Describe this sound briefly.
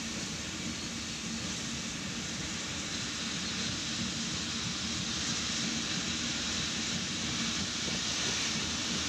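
Allama Iqbal Express passenger train running along the track, heard from an open coach window: a steady rumble and rattle of wheels on rails.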